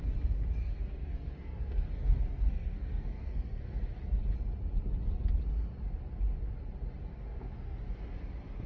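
Car driving at low speed, heard from inside the cabin: a steady low rumble of engine and tyre noise that swells and eases a little.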